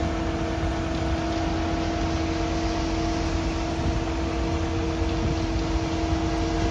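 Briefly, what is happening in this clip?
Concrete mixer truck running.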